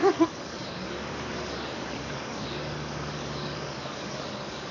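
A woman's short laugh at the start, then quiet outdoor background with a faint, steady low hum from about a second in until near the end.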